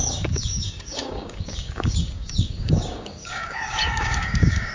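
Rooster crowing, one long held call starting about three and a half seconds in, over rapid high peeping of baby chicks.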